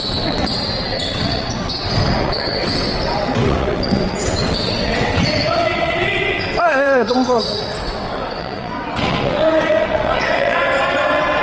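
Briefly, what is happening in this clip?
A youth basketball game in an echoing gym: the ball bouncing on the hardwood and sneakers squeaking, with spectators talking and calling out.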